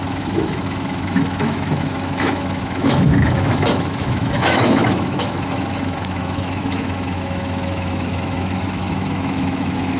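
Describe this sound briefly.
Komatsu PC200 long-reach excavator's diesel engine running steadily as the machine swings and works its boom.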